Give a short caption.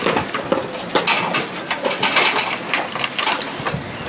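Two dogs eating food out of plastic feeders, a paw-shaped puzzle feeder and a green slow-feeder, making faint, irregular clicks and ticks of kibble and plastic as they nose and lick at them.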